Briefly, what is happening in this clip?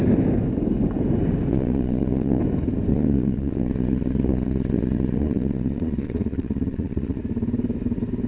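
Dirt bike engine running steadily as the bike rides a rocky trail, heard from on board the bike.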